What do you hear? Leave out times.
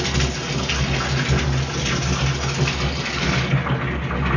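Water running steadily from a tap: an even hiss whose brightness shifts now and then as the flow changes, over a low steady hum.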